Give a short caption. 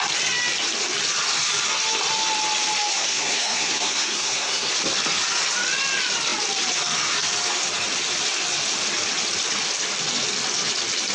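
Mutton curry with potatoes simmering in a kadai, a steady bubbling hiss, with a few knocks and scrapes of a spatula against the pan as it is stirred.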